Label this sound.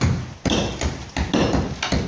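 hammer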